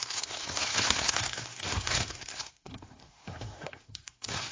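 Clear plastic package crinkling and being torn open by hand. The crackling dies down a little under two and a half seconds in, with only a few light clicks, and picks up again near the end.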